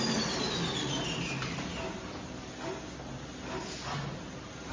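Kitchen-wipes perforating and rewinding machine running, its drive whine falling in pitch as the machine slows over the first two seconds, typical of it winding down at the end of a roll. Two short hissing bursts follow about four seconds in.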